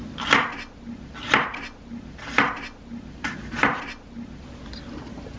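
Kitchen knife slicing a yellow bell pepper on a wooden cutting board: four crisp chops about a second apart, which stop a little past halfway.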